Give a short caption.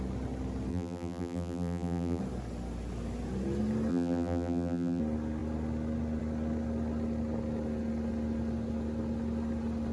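Outboard motor pushing a small boat along at a steady pace.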